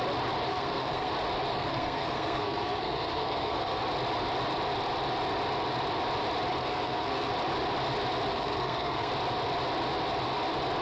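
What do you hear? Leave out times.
Loud, steady rush of airflow inside a glider's cockpit on aerotow, with the steady drone of the towplane's engine ahead.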